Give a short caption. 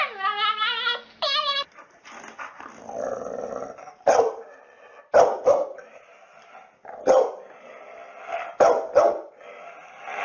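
A dog gives a couple of short barks.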